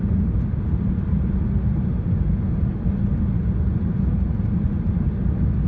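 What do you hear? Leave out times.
Cabin noise of a British Airways Airbus A380 rolling out on the runway just after touchdown: a loud, steady low rumble of wheels and engines.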